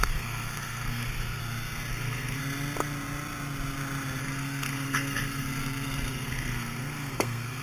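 A sharp axe strike on a log on a wooden chopping block just after the start, then a few lighter knocks of split wood pieces. Under it the small engine of a gas-powered log splitter runs steadily, its note rising and holding for several seconds and then dropping again.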